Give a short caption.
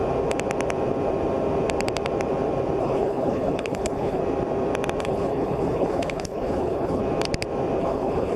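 Multirotor drone's motors and propellers humming steadily.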